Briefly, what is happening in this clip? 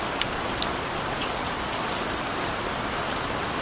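Steady rain: an even hiss with frequent scattered drop ticks.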